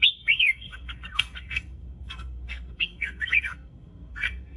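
Red-whiskered bulbul singing: quick chirpy whistled notes that slide up and down, in three short bursts.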